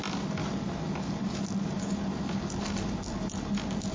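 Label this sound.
wire handling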